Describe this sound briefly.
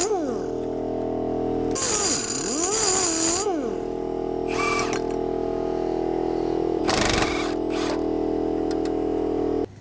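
Air cutoff tool with a diamond cutoff wheel running and cutting through a rusted trailing-arm bushing in two bursts, its pitch sagging and recovering under load.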